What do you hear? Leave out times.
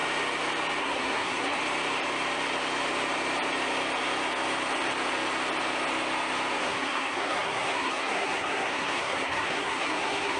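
Small gasoline engine of a portable band sawmill running steadily under load as the band blade cuts lengthwise through a log.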